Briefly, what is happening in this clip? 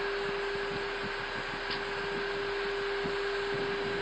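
Steady cockpit noise of an Airbus A320 taxiing in with both engines at idle: an even hiss with a constant hum under it.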